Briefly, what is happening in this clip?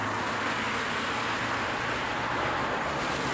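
Road traffic passing close by: car engines and tyres on the road, one vehicle after another.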